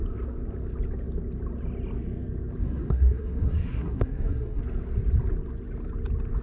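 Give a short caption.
Water lapping against a small boat's hull, over a steady low hum.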